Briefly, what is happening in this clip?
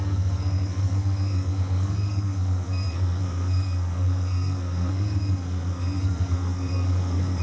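Multirotor drone's electric motors and propellers whirring in flight, heard close from the drone's own camera.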